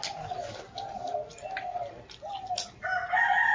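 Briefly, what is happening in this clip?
A chicken calling.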